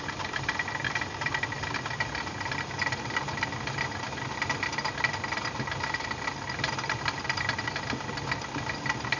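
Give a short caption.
Stone flour mill (chakki) grinding grain, the millstone turning with a steady hum and a fast, continuous clatter.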